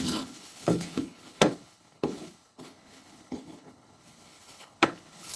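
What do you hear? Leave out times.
Handling noise from the camera being moved about at close range: irregular sharp knocks and clicks, about half a dozen.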